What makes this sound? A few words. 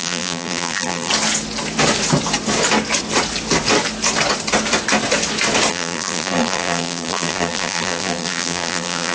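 sink washing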